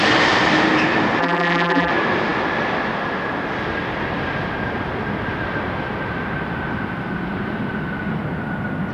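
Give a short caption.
Boeing 777-200 airliner's twin jet engines landing.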